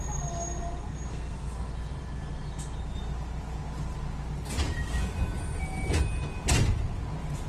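Inside a 221 series electric train: a steady low rumble with a faint hum. A few knocks come about four and a half to five and a half seconds in, then one louder sharp bang about six and a half seconds in.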